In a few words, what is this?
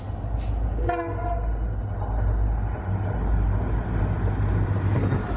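train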